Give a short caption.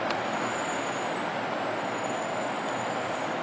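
Three-car Union Pearson Express diesel multiple-unit train pulling away, a steady rumble with a low hum.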